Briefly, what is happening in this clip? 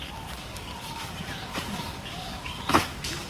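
A person moving about on the forest floor inside a small bamboo-walled hut: soft footsteps and a few sharp knocks or snaps.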